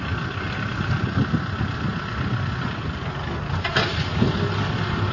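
Farm tractor's diesel engine running steadily under load while pulling a plough through the field, its sound mostly low-pitched, with a brief click about four seconds in.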